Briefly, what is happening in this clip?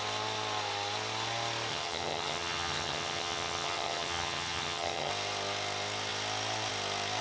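Stihl two-stroke chainsaw, guided by a pivoting mitre jig, sawing an angled cut through a slab-wood board.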